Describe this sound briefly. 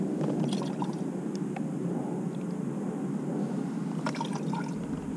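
Liquid car-wash foam soap being poured capful by capful into a pump-up foam aerator bottle.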